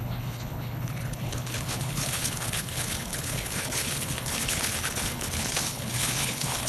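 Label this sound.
plastic wrapper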